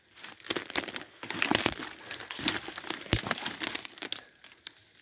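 Footsteps crunching through dry leaf litter and snapping twigs, an irregular run of crackles with one heavier thud midway, tailing off near the end.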